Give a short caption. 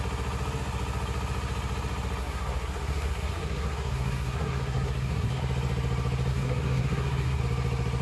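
Kawasaki Z650RS's 649 cc parallel-twin engine idling steadily, with no revving.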